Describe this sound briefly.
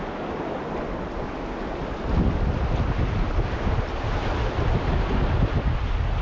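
Rushing whitewater of a river rapid, with wind buffeting the microphone.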